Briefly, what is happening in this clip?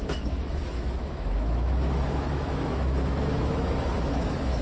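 Scania N94UD double-decker bus heard from its upper deck while under way: a steady low diesel engine rumble.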